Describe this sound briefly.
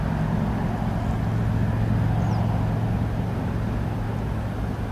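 Boeing 787-9 jet engines running at low power as the airliner taxis.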